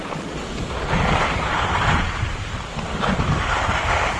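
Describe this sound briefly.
Wind buffeting a GoPro's microphone on a downhill run over snow.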